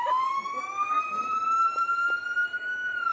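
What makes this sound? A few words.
siren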